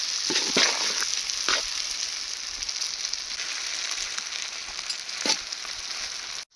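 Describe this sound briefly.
Chicken noodles sizzling in a hot pan as they are stir-fried.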